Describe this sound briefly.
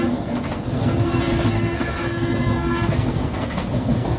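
Indian Railways express train running through a station.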